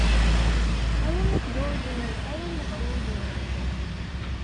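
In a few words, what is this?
truck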